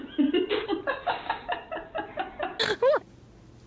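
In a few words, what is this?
laughter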